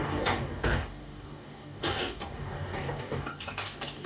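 A metal spoon and a plastic pot of homemade caramel being handled, clinking and knocking. There is one loud knock just under a second in, then a run of light clicks and rattles in the second half.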